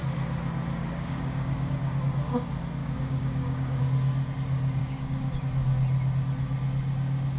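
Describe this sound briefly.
Honey bee colony humming steadily over an open hive.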